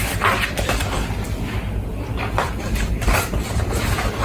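Pages of a large picture book being opened and turned by hand: soft paper rustling with a few light clicks and flaps, the sharpest about half a second in.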